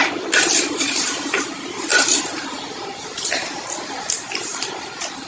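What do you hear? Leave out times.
Metal spoon scraping and clinking against a steel thali as food is scooped up.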